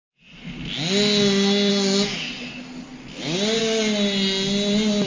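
Chainsaw cutting a large tree branch, heard from about 20 metres away. The engine revs up about half a second in, drops back briefly near the middle, then revs up again and holds.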